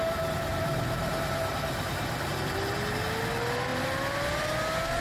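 A motor vehicle running, with a steady whine that fades out, then a whine that rises smoothly in pitch over a rushing noise as it speeds up.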